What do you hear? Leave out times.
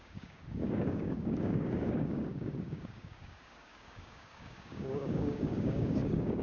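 Wind buffeting a camcorder's built-in microphone in four strong gusts, a low rumbling roar over a steady hiss.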